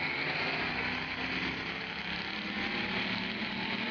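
A pack of pure stock dirt-track race cars racing past, their engines running together in a steady, loud drone.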